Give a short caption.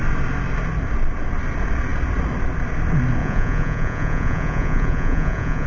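Motorcycle running at road speed, with heavy wind noise buffeting the microphone over the engine.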